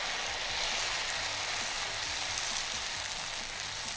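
Adai batter sizzling with a steady hiss on a hot black iron dosa griddle as it is spread in a circle with a ladle.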